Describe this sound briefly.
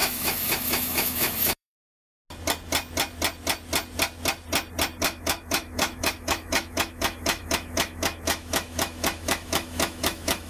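Excavator-mounted rock saw cutting bluestone with a steady grinding rush.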